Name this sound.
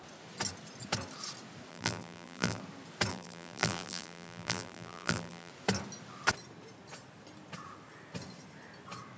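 clinking knocks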